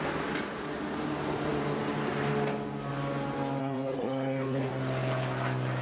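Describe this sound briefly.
A steady, droning engine hum.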